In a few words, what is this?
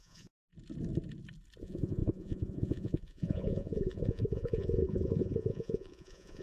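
underwater water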